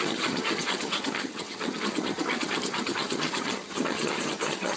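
Two small dogs digging at a fabric cushion with their front paws: rapid, continuous scratching of claws on cloth.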